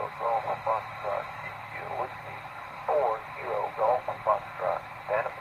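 A distant amateur radio operator's voice calling CQ, received over a portable HF transceiver's speaker: thin and tinny, in short phrases over a steady hiss of band noise.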